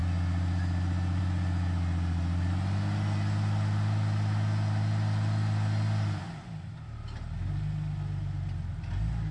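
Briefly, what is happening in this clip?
Rock crawler's engine revving up and down as it climbs over rocks, the pitch rising and falling with the throttle.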